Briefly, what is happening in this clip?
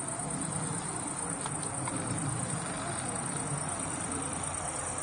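Grasshopper warbler reeling: one long, unbroken, high, insect-like trill.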